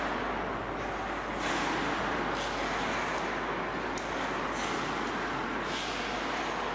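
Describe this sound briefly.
Hockey skate blades carving and scraping across the ice: a steady loud hiss.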